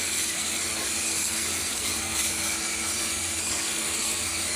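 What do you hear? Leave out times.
CNC lathe turning a metal workpiece under a coolant jet: steady machining noise of the spindle and cutting tool.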